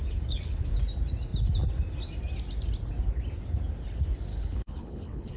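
Scattered bird chirps over a low, gusting rumble of wind on the microphone, with a brief dropout about five seconds in.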